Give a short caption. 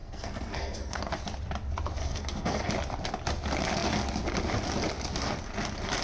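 Plastic food packet crinkling and rustling as it is handled, with many small crackling clicks.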